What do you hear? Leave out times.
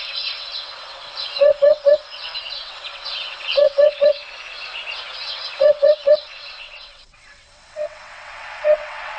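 Birdsong.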